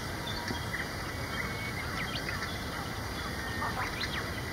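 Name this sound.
bird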